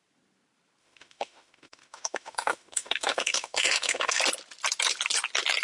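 Clear plastic photo sleeve crinkling and rustling as a print is worked into it. It starts about one and a half seconds in and gets louder.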